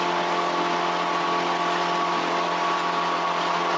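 Small fishing boat's engine running steadily at cruising speed, a constant droning hum, over a rush of wind and water as the hull runs through choppy water.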